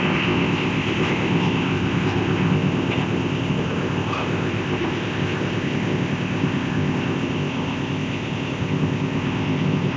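A purse seine fishing boat's engine running steadily and loudly, with a fast, even pulsing.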